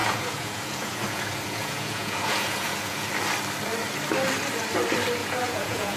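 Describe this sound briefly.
Potato chunks and beef mince frying in oil in a steel pot, sizzling steadily as they are stirred with a wooden spoon, with a few sharp knocks of the spoon against the pot.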